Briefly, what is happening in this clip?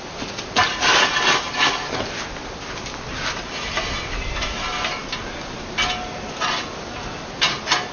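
A metal shovel scraping up hot coals and tipping them onto the lid of a cast-iron camp oven.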